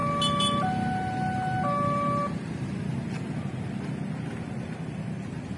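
Railway level-crossing warning alarm sounding a two-tone pattern that switches pitch about once a second, then stopping about two seconds in as the barrier lifts. Motorbike and traffic engine rumble runs underneath.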